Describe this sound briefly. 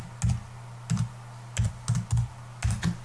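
Computer keyboard keys typed in short irregular runs of separate keystrokes as numbers are entered.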